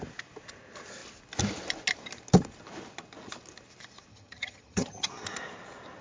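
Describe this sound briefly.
Thread seal tape being pulled off its roll and wrapped around the threads of a metal pipe nipple.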